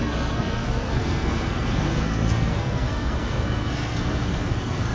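Steady street traffic noise: passing cars and engines make a constant low rumble.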